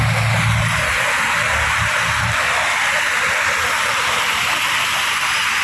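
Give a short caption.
Water rushing steadily over a concrete weir, an even rushing noise throughout.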